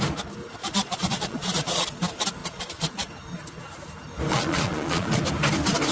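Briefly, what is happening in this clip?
Engine running with a steady low hum under many sharp clicks and knocks, likely the tree service truck at work.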